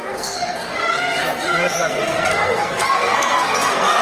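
Basketball game sounds in an echoing arena: the ball bouncing on the hardwood floor with short knocks, over the voices of players and spectators.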